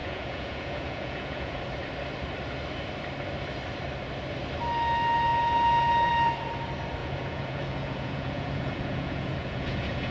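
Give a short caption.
Electroputere 060-DA (LDE2100) diesel-electric locomotive with a freight train approaching, its Sulzer diesel engine growing steadily louder as it nears.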